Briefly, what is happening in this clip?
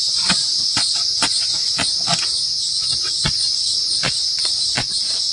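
Steady high-pitched insect chorus, like crickets.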